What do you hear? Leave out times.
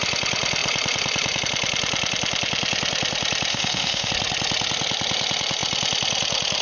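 Suffolk 75cc two-stroke stationary engine running steadily, with a rapid, even firing beat, as it drives a belt-driven air compressor.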